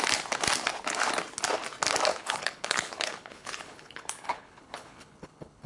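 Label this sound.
plastic packaging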